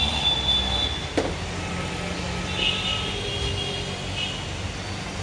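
Steady low rumble of street traffic, with a single sharp click about a second in.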